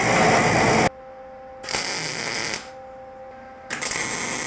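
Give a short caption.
MIG welder tack-welding steel square tubing.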